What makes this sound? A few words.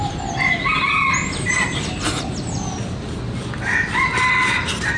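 rooster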